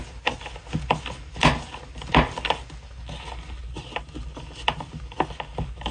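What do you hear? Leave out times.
Small screws being driven into box hinges with a hand screwdriver, with light clicks and a few sharp taps.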